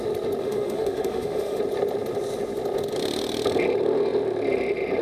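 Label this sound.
buggy engine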